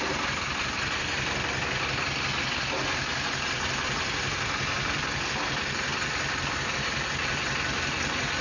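Engine idling steadily with an even low throb, with a few faint knocks over it.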